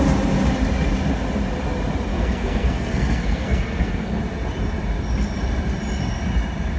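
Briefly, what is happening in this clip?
ÖBB class 4020 electric multiple unit braking to a stop: the whine of its nose-suspended (Tatzlager) traction motors and gearing falls steadily in pitch over a heavy rumble as it slows.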